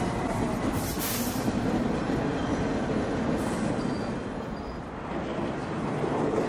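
Subway train running on the track: a steady rumble of wheels and motors, with a brief hiss about one and a half seconds in.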